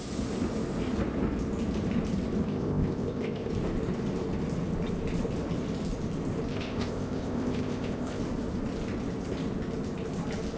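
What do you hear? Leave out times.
New York City Subway train running along an elevated steel viaduct: a steady rumble of wheels on rail with many small clicks and a faint steady hum.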